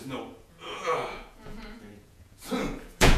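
Low voices, then a single sudden heavy thump about two and a half seconds in, the loudest sound here, with a short boom in the low end.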